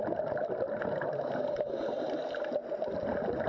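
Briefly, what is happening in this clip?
Underwater sound of scuba divers breathing.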